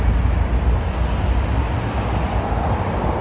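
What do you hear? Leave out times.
Wind buffeting the microphone as a low steady rumble.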